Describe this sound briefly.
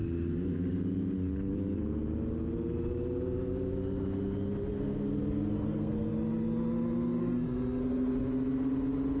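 Triumph Speed Triple motorcycle's inline three-cylinder engine running under load.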